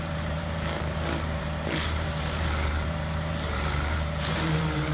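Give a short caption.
Remote-controlled stump grinder's engine running steadily at speed.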